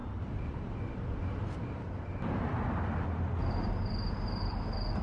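Van engine idling with a steady low hum; about halfway through a broader rushing noise comes in, and near the end a high beep repeats about twice a second.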